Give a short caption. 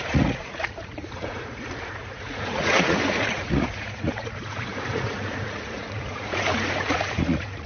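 Sea waves breaking on the beach.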